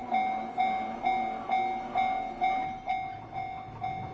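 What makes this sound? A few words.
level crossing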